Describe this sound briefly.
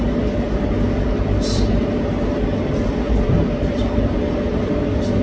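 Steady low rumble with a faint hum, like room or fan noise.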